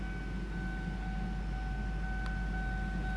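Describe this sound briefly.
2002 Ford Thunderbird's 3.9-litre V8 idling with a steady low rumble.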